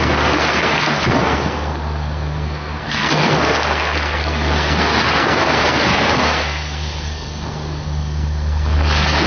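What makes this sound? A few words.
ocean waves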